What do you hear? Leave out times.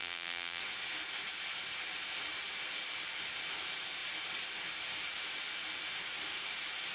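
Electric drill running steadily at full speed, spinning a washing-machine motor converted into a generator with neodymium magnets. A steady high whine sits over an even rushing hiss.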